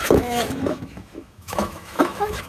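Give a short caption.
Handling noise of a phone being moved and propped up right at its microphone: rubbing and light knocks.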